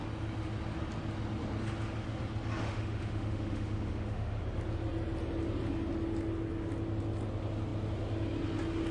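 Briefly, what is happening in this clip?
Steady engine drone of a scrap-yard material handler working its grapple.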